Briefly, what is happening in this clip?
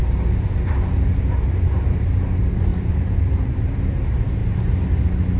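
Ship's diesel engines running with a steady low hum.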